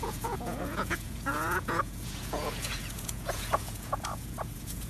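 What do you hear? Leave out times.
Hens clucking in short, wavering calls while they peck mealworms, with scattered quick taps of beaks on dry ground.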